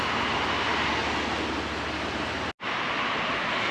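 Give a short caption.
Steady city street traffic noise: a continuous rush of passing cars.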